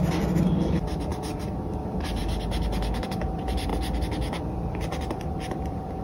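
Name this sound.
eraser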